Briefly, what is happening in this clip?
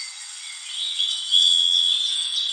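Several songbirds singing.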